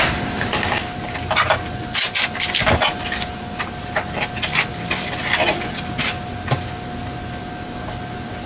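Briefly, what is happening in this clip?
Hands handling a hard plastic drone canopy and masking tape on a cutting mat.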